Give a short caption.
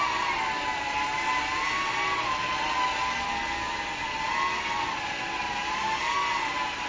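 Eachine Fatbee FB90 micro quadcopter in flight: a steady, high whine from its small motors and propellers, its pitch wavering up and down as the throttle changes.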